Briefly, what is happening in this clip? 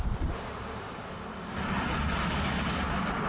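Road traffic on a city street.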